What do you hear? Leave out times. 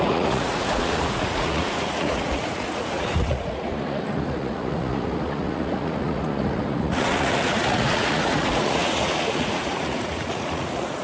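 Sea waves washing, with wind buffeting the microphone, rising and falling in slow swells.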